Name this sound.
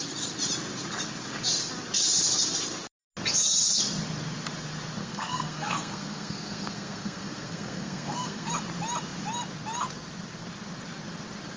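macaque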